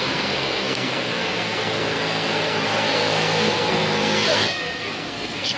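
Historic articulated city tram running close by, with a steady low hum from its equipment over street traffic noise. About three-quarters of the way in, the hum drops away and street noise continues, broken by a brief high squeak near the end.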